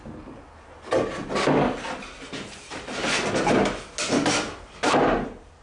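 A long wooden board being pushed down into a tight slot between two wooden workbench tops: three bursts of wood scraping and rubbing against wood. The fit is tight because the board is slightly bowed.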